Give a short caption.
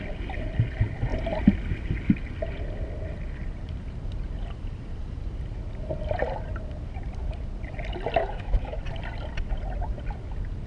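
Underwater sound heard through a camera's housing.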